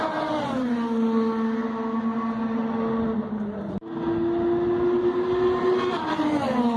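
An IndyCar's twin-turbo V6 passing at speed: its engine note drops in pitch as it goes by, then holds steady as it pulls away. After an abrupt cut about three and a half seconds in, a second pass-by gives the same drop in pitch near the end.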